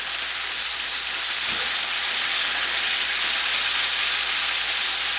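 Breaded venison steaks sizzling steadily as they pan-fry in hot oil, crisping on the outside and nearly done.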